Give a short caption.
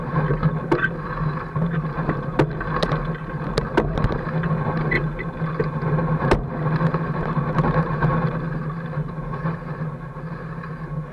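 Fat bike's wide tyre rolling over snow, picked up through the bike-mounted camera as a steady, loud rumble and hum, with a few sharp knocks from bumps along the way.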